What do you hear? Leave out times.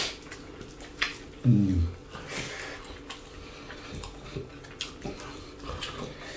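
Close-miked eating with the hands: wet chewing and lip smacking, with fingers picking through rice, fish and salad on plates, as a string of short clicks and smacks.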